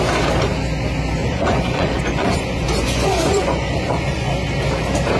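Kobelco hydraulic excavator at work: its diesel engine runs steadily while the bucket and tracks clank and scrape repeatedly against earth and metal debris.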